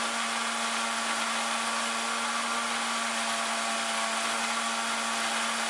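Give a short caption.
Countertop juice blender's motor running steadily with an even hum, mixing egg yolks as oil is drizzled in to emulsify them into mayonnaise.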